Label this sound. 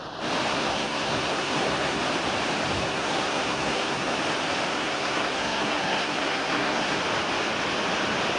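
waterfall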